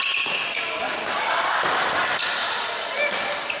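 Futsal players' shoes squeaking on a wooden sports-hall floor many times, short high squeaks, with the thuds of the ball being kicked and players shouting to each other.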